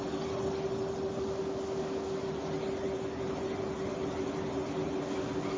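Steel coil slitting line running, with slit strip winding onto the recoiler: a steady machine hum over constant mechanical rushing noise.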